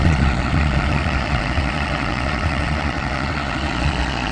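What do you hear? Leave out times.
Scania P 420 truck's diesel engine running steadily while its truck-mounted loader crane's hydraulics work the boom, with a steady whine over the engine.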